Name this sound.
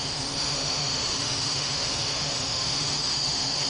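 insects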